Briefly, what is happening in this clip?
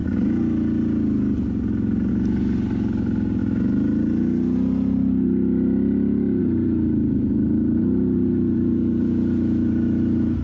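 ATV engine running under way, its revs dropping briefly and picking up again several times as the throttle is let off and reopened.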